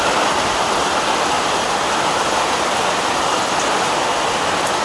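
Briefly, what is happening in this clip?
Steady rain falling onto a flooded pond and the wet ground around it, an even hiss.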